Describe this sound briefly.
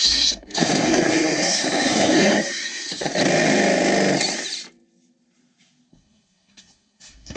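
Cordless drill with a step drill bit boring a hole through the Airstream's aluminum interior wall panel.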